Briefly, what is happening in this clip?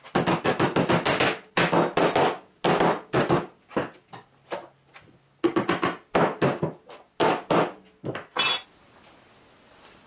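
Wooden mallet knocking tenoned rungs home into the double mortises of a wooden shelf frame, wood on wood.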